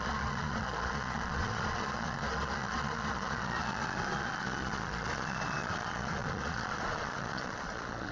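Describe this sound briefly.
Electric-powered fishing boat under way: wind buffeting the microphone and water rushing past the hull.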